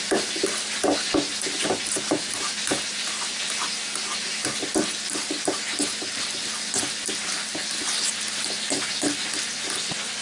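Metal fork mashing ripe avocado in a stainless steel bowl: irregular clicks and scrapes as the tines strike the bowl, several times a second. A steady hiss runs underneath.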